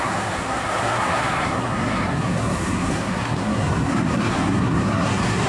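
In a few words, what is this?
jet engine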